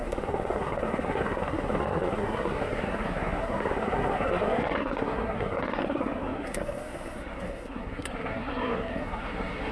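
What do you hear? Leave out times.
Irish Coast Guard Sikorsky S-92 search-and-rescue helicopter flying low overhead: a steady rotor beat and turbine rush.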